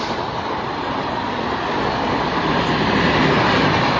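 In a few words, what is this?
passenger train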